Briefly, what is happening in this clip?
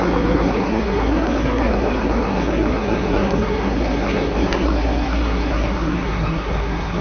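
Bobcat mini excavator's diesel engine running steadily as the machine tracks forward.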